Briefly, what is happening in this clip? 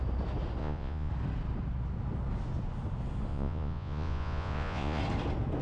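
Motor scooter riding in heavy traffic: a steady low rumble of engine, tyre and wind noise, with large trucks running close alongside.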